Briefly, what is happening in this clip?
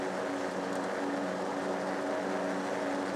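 Gas lawn mower engine running steadily at a constant speed while cutting grass.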